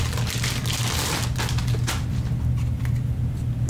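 Clear plastic bag crinkling and rustling around a CGC-graded comic slab as it is handled, with irregular rustles mostly in the first second and a half and a sharp click near the end.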